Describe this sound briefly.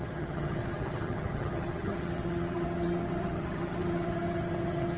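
Case N Series backhoe loader's diesel engine running steadily, its pitch dipping and recovering a few times as the hydraulics take the load of the digging backhoe. A few sharp clunks from the arm and bucket are heard along the way.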